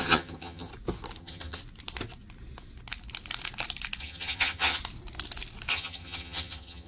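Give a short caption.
Cardboard packaging being pulled and torn open.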